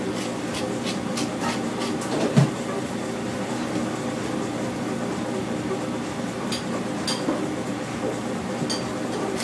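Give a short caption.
Commercial kitchen: a steady hum of ventilation under scattered clinks and knocks of metal plates and pans handled on a stainless-steel counter.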